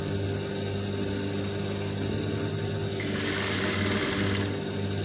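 Juki industrial sewing machine running in one burst of stitching, about a second and a half long, starting a little past halfway, over a low steady hum.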